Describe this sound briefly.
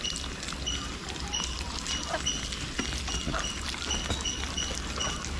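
Young goats eating banana peels from a hand at a wooden slatted pen: rustling and chewing with a few sharp knocks.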